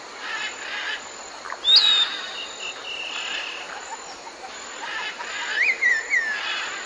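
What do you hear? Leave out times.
Several wild birds singing and calling at intervals, mostly short whistles and gliding notes, over a steady background hiss.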